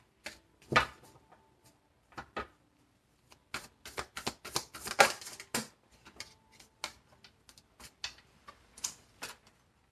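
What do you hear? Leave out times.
A tarot deck being shuffled by hand, overhand.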